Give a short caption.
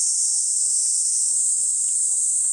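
A steady, high-pitched chorus of insects shrilling in the trees.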